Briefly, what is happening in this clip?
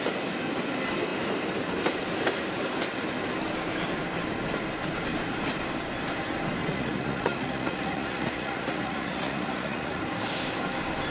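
A passenger train running over pointwork and rail joints, heard from an open coach window: a steady rumble with the wheels clattering and clicking irregularly.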